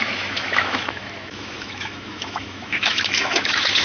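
Hands groping and splashing in shallow muddy water among grass: scattered small splashes and rustles, sparse in the middle and busiest from about three seconds in.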